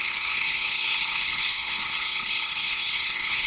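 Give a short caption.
Labradorite stone ground against a spinning flat lap disc.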